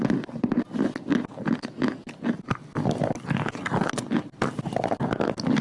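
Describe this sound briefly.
Biting and chewing hard chunks of chalk close to the microphone.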